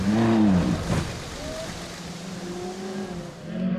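Rally car engine passing close at speed on a gravel stage, its note rising and then falling as it goes by, with a hiss of tyres on gravel. Afterwards a second car's engine is heard more faintly, swelling again near the end.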